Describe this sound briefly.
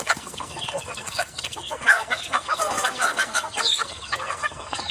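A flock of village chickens clucking and pecking at feed in a wooden trough, with wings flapping now and then.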